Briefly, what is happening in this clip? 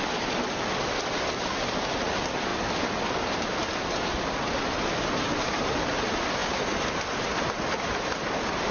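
Steady, dense rushing noise of water, like heavy rain, with no breaks or rhythm.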